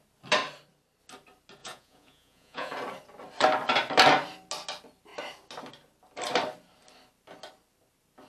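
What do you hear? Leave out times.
An adjustable wrench clinking and clanking against the metal head of a frost-free yard hydrant as it is fitted and turned on the nut.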